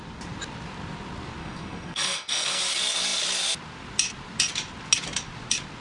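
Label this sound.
cordless drill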